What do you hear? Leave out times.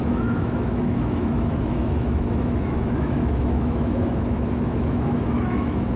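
Crickets chirping in a continuous high trill over a steady low hum and dense low background noise.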